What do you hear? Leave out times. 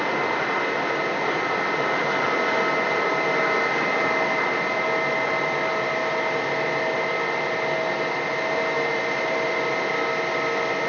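Airbus A320's jet engines running at idle as the airliner taxis: a steady rushing whine carrying several steady tones, the strongest of them high-pitched.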